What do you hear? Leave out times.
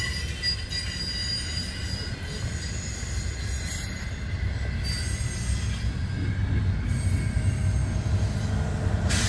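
Double-stack intermodal freight train's loaded well cars rolling past at close range: a loud, steady rumble of steel wheels on rail, with high-pitched wheel squeal that comes and goes.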